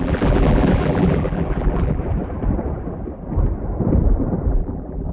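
A loud rumble like thunder that starts suddenly and slowly fades away.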